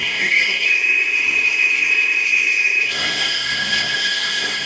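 Jet Joe Jr model jet turbine being started with a hand-held electric starter: a whine that rises quickly and then holds steady. About three seconds in it changes abruptly to the higher, steady whine and hiss of the lit turbine running.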